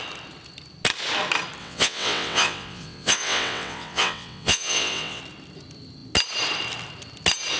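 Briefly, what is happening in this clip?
A Volquartsen .22 pistol fired about a dozen times.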